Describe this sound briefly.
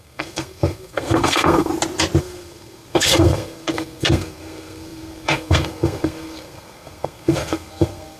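Flat-blade screwdriver prying and scraping at the plastic switch cover of a large angle grinder, with irregular clicks and knocks of plastic and metal as the cover is worked loose.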